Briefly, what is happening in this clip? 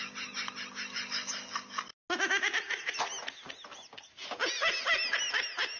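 People laughing in quick repeated bursts.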